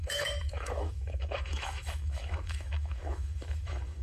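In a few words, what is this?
wine tasting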